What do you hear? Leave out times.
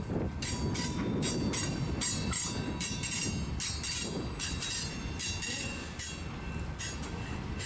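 Freight cars of a mixed freight train rolling past at close range: steel wheels rumbling on the rails.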